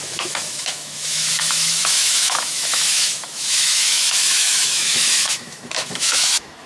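Granulated sugar poured from a paper bag into a large steel pot of saffron rice pudding: a hiss of running sugar grains in two long pours, with the paper bag crackling between them, and a last burst of pouring that cuts off suddenly near the end.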